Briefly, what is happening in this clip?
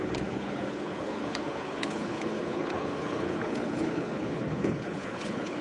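Car running along a road, heard from inside the cabin: a steady engine and road-noise hum, with a few sharp ticks or rattles at irregular moments.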